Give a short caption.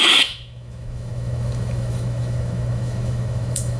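Lightsaber sound-font effect from a Plecter Pixel Neopixel saber.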